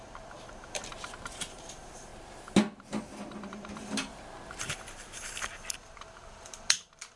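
Scattered clicks and knocks of a metal camp stove and its shoe-polish-tin alcohol burner being handled while fuel is filled, with one sharp knock about two and a half seconds in that rings on briefly at a low pitch, and another sharp sound near the end.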